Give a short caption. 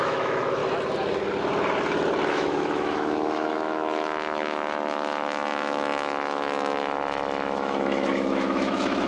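Grumman G-164 Ag-Cat biplane flying past, its radial engine and propeller running steadily.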